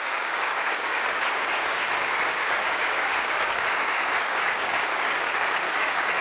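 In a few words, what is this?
applause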